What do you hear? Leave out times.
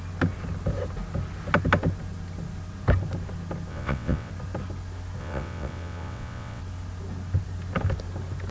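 Irregular sharp clicks, several at a time with gaps between them, from a computer mouse being clicked, over a steady low hum.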